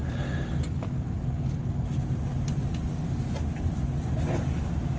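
A steady low engine hum, like a vehicle idling, with a few faint light clicks over it.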